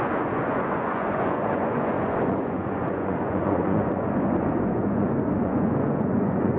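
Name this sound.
jet aircraft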